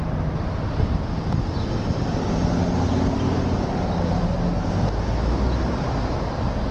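Steady wind buffeting the microphone, with a low engine hum underneath that strengthens for a couple of seconds midway.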